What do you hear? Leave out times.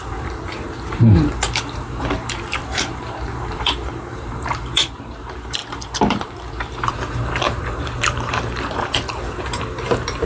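Close-up eating sounds of chicken feet adobo being eaten by hand: wet chewing, sucking and lip smacks, with sharp clicks scattered throughout.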